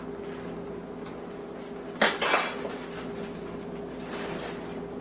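Two quick clinks of kitchenware against each other about two seconds in, over a faint steady hum.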